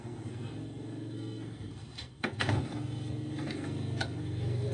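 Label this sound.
cage latch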